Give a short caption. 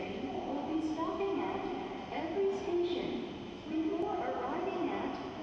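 A public-address voice talking on a Shinkansen station platform, over the steady running noise of a W7-series Shinkansen train pulling in.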